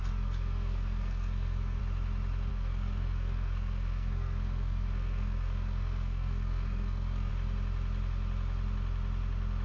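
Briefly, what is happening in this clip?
New Holland skid steer's diesel engine idling steadily.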